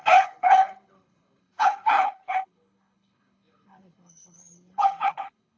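A dog barking in three quick runs: three barks, then three more, then a rapid four.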